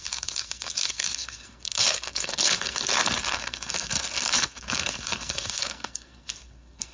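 A baseball card pack's wrapper being torn open and crinkled by hand: a run of crackling tears and rustles, loudest in the middle, that dies away over the last second or so.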